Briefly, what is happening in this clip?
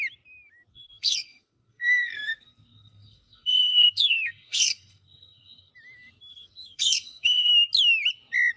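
Oriental magpie-robin singing: loud phrases of clear whistled slurs mixed with sharp harsh notes.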